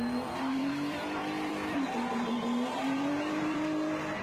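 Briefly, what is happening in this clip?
BMW 325i engine held at high revs while the car spins donuts, its tyres squealing and smoking.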